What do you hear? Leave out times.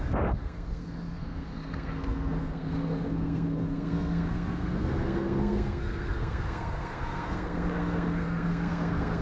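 Huck Cycles Stinger 3000 electric moped's motor whining steadily at a cruise, over a low rumble of wind and road.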